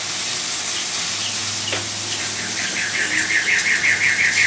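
A small bird singing a fast trill of repeated identical chirps, about six or seven a second, starting about three seconds in, over a steady background hiss.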